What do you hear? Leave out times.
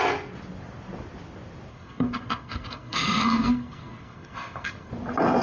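Irregular scraping and rubbing, with a few sharper knocks, as a cardboard tube is worked into a pot and a threaded metal rod is slid through holes in the cardboard.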